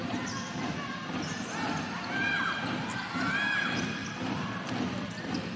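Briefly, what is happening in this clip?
Sound of a futsal match in an indoor hall: the ball being kicked and bouncing on the hard court, players calling out and a steady crowd din in the stands, echoing in the hall.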